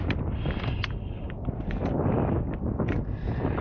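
Wind buffeting the action camera's microphone: a loud, steady low rumble, with a few light clicks scattered through it.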